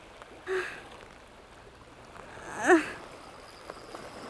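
A woman's short strained grunts while fighting a heavy fish on the rod: a brief one about half a second in and a louder one rising and falling in pitch about three seconds in. Under them, a steady wash of sea and rain.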